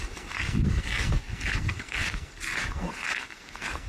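Footsteps of people walking, about two steps a second, over low rumbling from a handheld microphone.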